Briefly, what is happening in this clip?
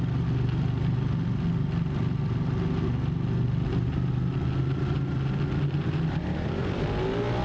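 Motorcycle engine running at a steady cruise inside a rock tunnel.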